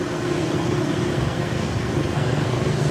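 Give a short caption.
Steady low motor hum, like an engine running at a constant speed, over general outdoor background noise.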